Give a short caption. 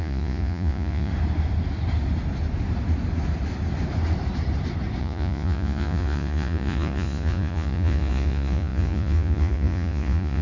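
Freight cars of a long manifest freight train rolling steadily past.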